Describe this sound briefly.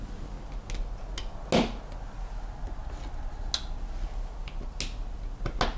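Plastic building-brick tiles clicking into place on a baseplate's studs.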